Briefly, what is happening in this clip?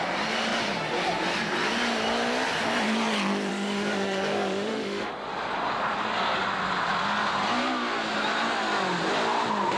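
Lancia Delta Group A rally car's turbocharged 2.0-litre four-cylinder engine at full effort, its pitch repeatedly climbing and dropping with gear changes and throttle lifts. The sound breaks where several separate passes are cut together.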